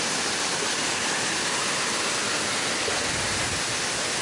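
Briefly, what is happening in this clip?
Waterfall rushing steadily: a constant, even hiss of falling water.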